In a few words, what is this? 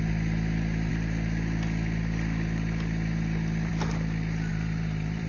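vehicle engine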